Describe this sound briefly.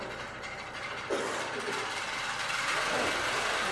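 Toy steam engine charged with liquid nitrogen, its boiler hissing as the boiling nitrogen vents.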